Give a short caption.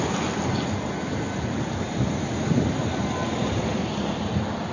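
Steady rumble of city traffic and a moving vehicle.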